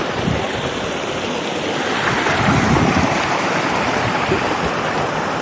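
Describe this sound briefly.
Small stream running over rocks.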